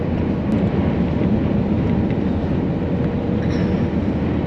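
Campervan driving along a country road: steady engine and tyre rumble.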